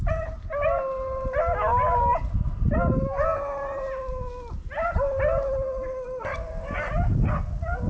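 Pack of rabbit-hunting dogs baying in long, drawn-out notes as they run a rabbit, at least two voices overlapping, with a pause in the middle before they start up again. Low wind rumble on the microphone underneath.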